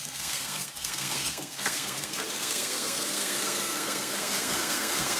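Household vacuum cleaner running: a steady rush of air with a faint motor whine that rises slowly from about halfway through, after some irregular rustling and knocking in the first half.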